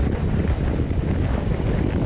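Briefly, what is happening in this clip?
Steady heavy wind noise on the microphone of a camera mounted on a moving motorcycle, a constant rushing with most of its weight low down.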